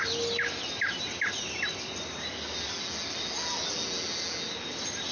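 Wild birds singing in woodland: a run of quick, falling notes about two a second, then scattered higher chirps.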